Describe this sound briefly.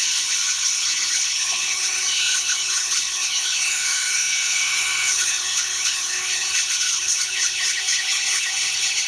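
A handheld rotary nail grinder runs steadily with a high whine while grinding down a Labrador's nails. Its pitch dips briefly and recovers each time it is pressed against a nail.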